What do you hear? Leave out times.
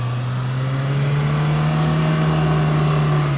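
Chevrolet Niva's engine running hard under load as its front wheels spin in deep mud during a winch recovery.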